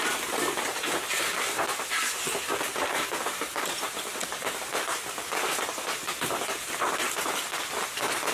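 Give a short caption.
Irregular metallic clinks, taps and knocks as tools and painted metal water-pump parts are handled and fitted together, including an adjustable wrench working on a fitting of the pump cap.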